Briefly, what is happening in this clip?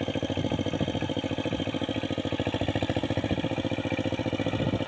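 Single-cylinder diesel engine of a two-wheel walking tractor (power tiller) running steadily as it drives its cage wheels through a flooded, muddy paddy.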